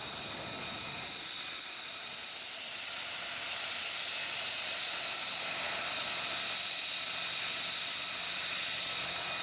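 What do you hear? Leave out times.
Military jet engines running loud and continuous.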